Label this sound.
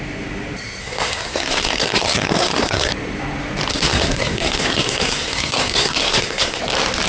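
snack packet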